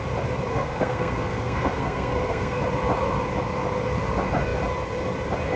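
Passenger train running at speed, heard from inside the carriage: a steady rumble of the wheels on the track with a steady hum over it and faint light ticking about three times a second.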